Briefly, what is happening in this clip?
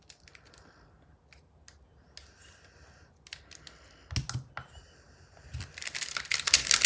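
Square-1 puzzle being turned rapidly in the hands: bursts of fast plastic clicking and clacking as its layers turn and slash.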